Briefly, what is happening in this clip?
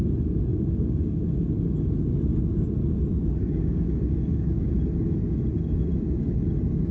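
Cabin noise of a Boeing 737-800 during takeoff and initial climb, heard from a window seat behind the wing: a loud, steady low rumble from the CFM56-7B engines at takeoff power.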